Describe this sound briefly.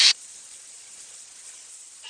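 Plasma cutter trimming the edge of a steel plate door.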